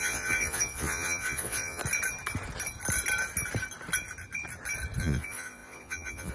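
Bear bell jingling steadily as a hiker walks, with footsteps on a dirt forest trail.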